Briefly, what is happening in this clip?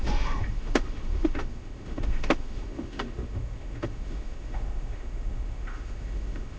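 Jeep Wrangler driving slowly over a bumpy dirt trail: a steady low engine and drivetrain rumble, with frequent knocks and rattles as the vehicle rocks over ruts and roots.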